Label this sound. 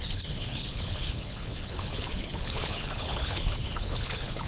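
insect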